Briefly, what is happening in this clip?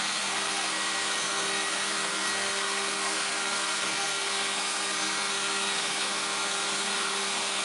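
DeWalt 611 compact router running as a CNC spindle while it mills, a steady rushing noise with a faint hum and whine of the motor underneath.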